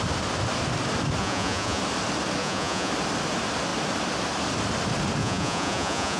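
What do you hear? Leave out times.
Wind buffeting the microphone over a steady outdoor rushing noise.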